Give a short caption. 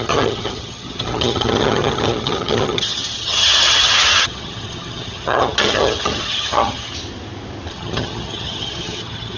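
Sliced onions and cumin seeds sizzling in hot oil in a metal pot, with a steel ladle scraping and knocking against the pan as they are stirred.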